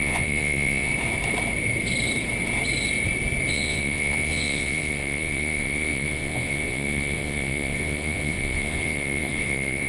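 Steady, unbroken high-pitched insect drone. About two seconds in, four short high chirps sound roughly a second apart.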